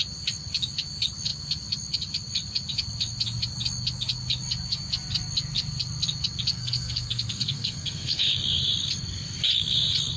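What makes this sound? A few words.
animal call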